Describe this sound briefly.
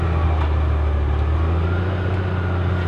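Large farm tractor's diesel engine running under load as it pulls a cultivator through the soil.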